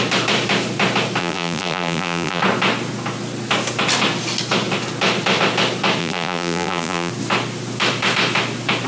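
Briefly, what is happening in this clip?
Chalk writing on a chalkboard: quick runs of taps and short scratches as letters are written, with brief pauses between the runs.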